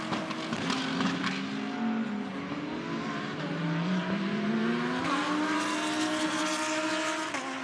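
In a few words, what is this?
race car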